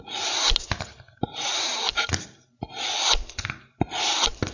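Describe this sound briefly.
Red kinetic sand being sliced with a blade.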